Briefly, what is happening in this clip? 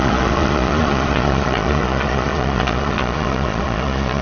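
JCB backhoe loader's diesel engine running under load as the machine pushes soil with its front bucket, its pitch rising and falling with the throttle.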